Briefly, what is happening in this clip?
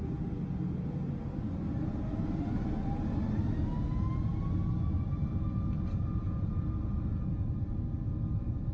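Boeing 777-300's Rolls-Royce Trent jet engines heard from inside the cabin over the wing, spooling up to takeoff thrust.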